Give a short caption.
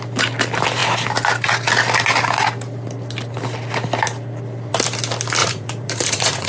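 Zippers being pulled shut on an insulated fabric lunch bag and a neoprene lunch tote, with irregular rasps and rustles of the bags being handled. A steady low hum runs underneath.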